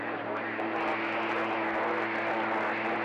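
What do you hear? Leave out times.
CB radio receiver on channel 28 carrying skip: static and hiss with garbled, overlapping distant voices.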